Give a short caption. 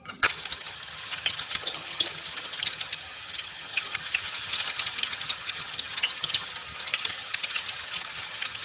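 Methi bhaji (fenugreek-leaf and gram-flour fritters) deep-frying in hot oil in a kadhai.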